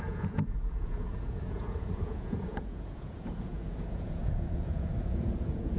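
Wind buffeting an open action-camera microphone, a heavy, uneven low rumble, with a couple of light knocks about a half and two and a half seconds in.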